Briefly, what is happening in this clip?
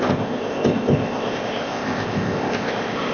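H0 scale model train running: a Re 4/4 II electric locomotive's small motor whirring and the wagons' wheels rattling on the track.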